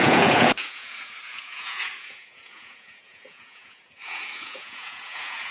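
Tractor engine running loud under way, cut off suddenly about half a second in. Then a much quieter hiss with faint rustles and a few light snaps as dry sorghum stalks are gathered by hand.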